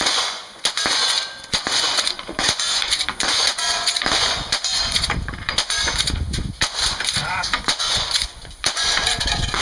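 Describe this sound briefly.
A stage of cowboy action shooting.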